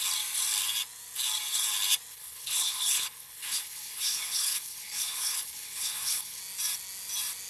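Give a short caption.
Hand checkering tool cutting grooves into a 1911 pistol grip panel.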